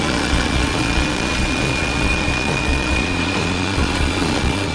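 Electric mixer grinder running at speed, its blades grinding soaked chana dal, onion and green chillies into a paste: a steady motor whine over the churning of the jar.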